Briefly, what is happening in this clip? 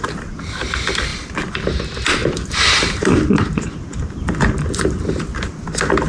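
Hands handling wiring and plastic parts of an electric scooter: scattered light clicks, taps and rustles as cables and connectors are tucked and clipped into the plastic frame.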